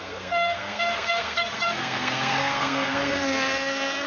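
Historic rally car's engine working hard as the car comes past, its pitch rising, with a horn sounding about six short toots over the first two seconds. The sound cuts off abruptly near the end.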